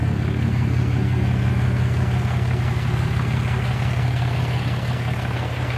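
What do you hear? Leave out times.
Cummins 6.7 turbo-diesel idling steadily through a straight 5-inch exhaust with no muffler: a loud, even low rumble.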